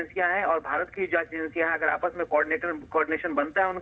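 A man speaking Hindi over a telephone line, continuously, with the thin, narrow sound of a phone call.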